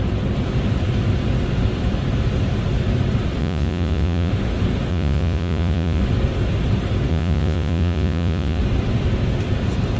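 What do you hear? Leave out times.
Cabin noise inside an Embraer 190 airliner on the ground before takeoff. Its two GE CF34-10E turbofans run at low thrust: a steady low rumble with a faint steady tone above it.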